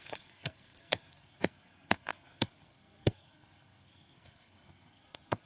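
A hoe-like digging tool striking dry soil: a run of about nine sharp blows, roughly two a second, the loudest near the middle, then a pause of about two seconds and one more blow near the end.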